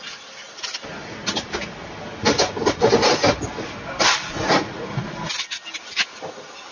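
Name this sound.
metal parts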